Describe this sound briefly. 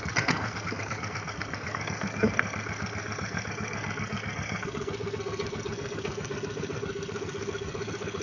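Small single-cylinder engines running steadily with an even chugging, across several clips joined end to end.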